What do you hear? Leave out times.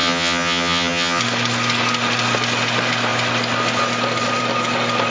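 Rasch RHE 2 chocolate-egg foil-wrapping machine running steadily: a fast, even clatter of its mechanism over a low hum and a thin steady whine.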